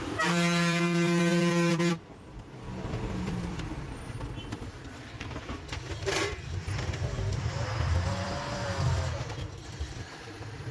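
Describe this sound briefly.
Bus engine running steadily while the horn is sounded several times.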